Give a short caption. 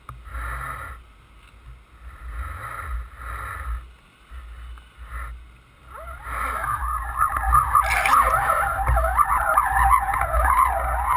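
Underwater noise heard through a camera housing: a boat's engine and propeller noise carried through the water, with gurgling water.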